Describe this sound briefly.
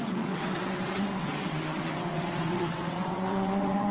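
Several Mitjet race cars with Renault 2.0-litre four-cylinder engines driving past at speed. Their loud engine notes overlap, rising and falling in pitch as they accelerate and go by.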